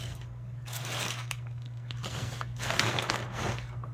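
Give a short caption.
Paper banknotes rustling and crinkling as they are handled and counted, in a dozen or so short bursts, over a steady low hum.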